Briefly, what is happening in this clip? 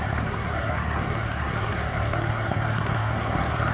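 VST Shakti Viraaj 9045 DI tractor's diesel engine running steadily under load while pulling a rotavator through grass and soil, over a rough noise from the working rotavator.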